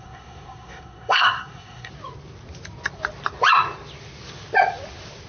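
Mame shiba puppy giving three short, high yaps a second or so apart, with a few faint clicks between them.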